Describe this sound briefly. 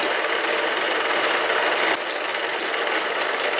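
Motorized power booster of a Hot Wheels Criss Cross Crash track set running, its spinning power wheels whirring steadily as die-cast cars are sent around the plastic track.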